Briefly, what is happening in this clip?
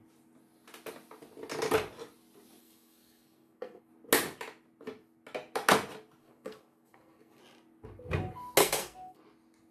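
Plastic housing of a CNY portable embroidery machine being unscrewed and pried off by hand: irregular clicks, knocks and plastic rattles, some sharp and loud, over a faint steady hum.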